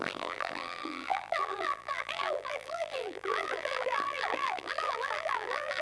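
A sharp gasp, then high-pitched children's voices squealing, giggling and talking over one another with hardly a pause.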